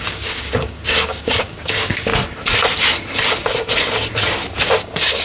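Hands kneading and rounding a soft, sticky potato pizza dough on a floured wooden board: quiet, irregular rubbing and patting, with a few sharper pats.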